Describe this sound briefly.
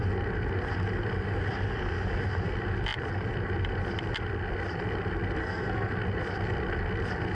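Wind and road rumble on a bicycle-mounted action camera's microphone while riding, steady throughout.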